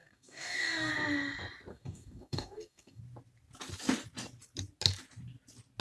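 A drawn-out sound sliding down in pitch about half a second in, then a scattered string of small sharp clicks and rattles of Lego bricks being handled.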